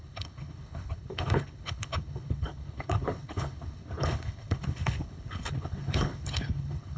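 Irregular small clicks and scrapes of a wooden toothpick picking at a 3D-printed plastic model, with a sharper click near the end.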